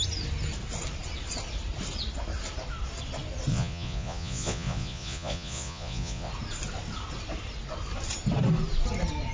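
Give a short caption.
Chickens clucking faintly.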